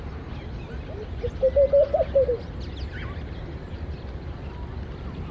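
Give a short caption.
A dove cooing.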